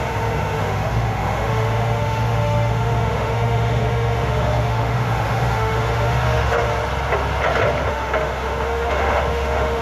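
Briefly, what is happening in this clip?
Caterpillar hydraulic excavator running steadily while digging and loading mud into a dump truck.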